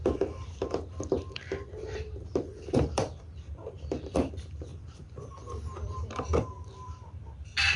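Phillips screwdriver turning screws out of the plastic casing of a Firman FKS16A knapsack electric sprayer: scattered small clicks and knocks.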